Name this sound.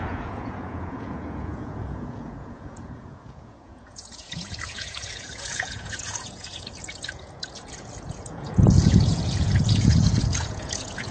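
liquid pouring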